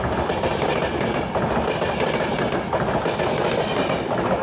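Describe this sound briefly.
An approaching train rumbles low.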